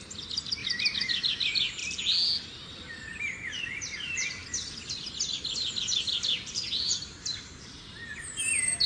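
Several birds singing and calling, with quick runs of short repeated chirps, over a steady low background rumble.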